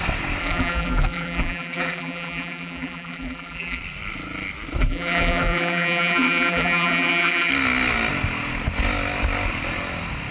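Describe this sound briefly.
Motocross dirt bike engine revving up and dropping off again and again as the rider goes through the gears on and off the throttle. Wind rushes over the helmet camera's microphone, with a few sharp knocks along the way.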